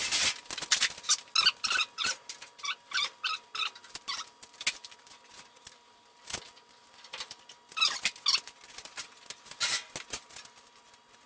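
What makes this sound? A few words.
handling noise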